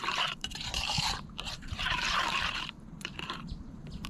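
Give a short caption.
Food sizzling and crackling in a pot over the fire.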